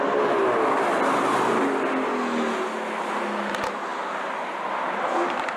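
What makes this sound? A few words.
sports car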